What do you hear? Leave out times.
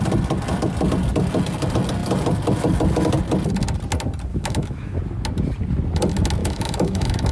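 Sailboat sheet winch cranked by hand.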